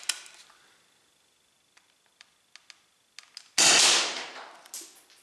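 Umarex T4E HDS68 .68-calibre CO2 marker firing one shot about three and a half seconds in: a sudden loud report that trails off over about a second and a half in a small room. A few faint clicks from handling the gun come before it.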